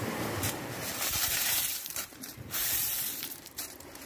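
Loose beach rubble of shells, coral bits and sea glass crunching and clinking as it is stirred and stepped on, in a string of scraping rattles that swell about a second in and again near the end.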